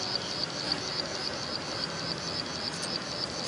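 Insect chirping: a high, steady trill that pulses about three times a second, over the soft scraping of hands smoothing moulding sand. A few sharp clicks come near the end.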